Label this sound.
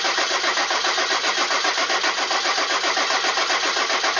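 engine cranking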